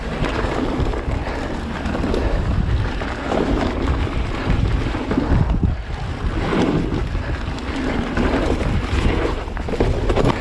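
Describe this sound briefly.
Mountain bike rolling fast down a dirt trail: steady wind rush on the microphone, with the tyres and frame rattling over the rough ground and a few louder knocks from bumps and landings.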